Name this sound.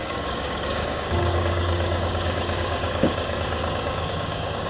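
tractor engine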